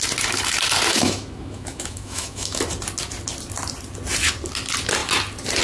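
Crinkling of the sterile paper-and-plastic packaging of a syringe and needle as gloved hands handle it and peel it open. The crackles are irregular, stop after about a second, and pick up again near the end.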